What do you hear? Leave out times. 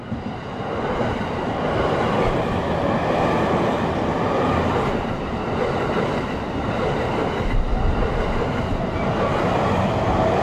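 A JR Tokaido Line commuter electric train passing over a level crossing at speed.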